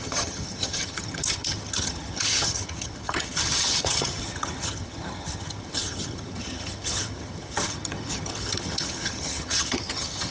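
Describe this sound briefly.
Die-cut cardstock of a pop-up card rustling and crinkling as it is folded and creased by hand, fingers and nails pressing along the folds: a run of faint scrapes and small clicks, in a few slightly louder spells.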